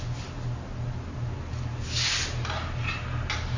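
A sword sliding back into its scabbard: a short hiss about halfway through, then a couple of light clicks as it is seated. A steady low hum runs underneath.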